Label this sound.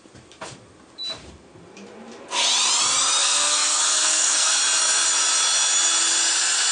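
electric drill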